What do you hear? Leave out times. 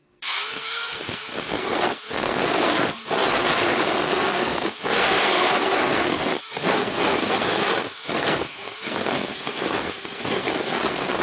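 Angle grinder with an abrasive disc grinding the steel horn of a small anvil: a loud, continuous grinding noise that keeps cutting out for an instant in the recording.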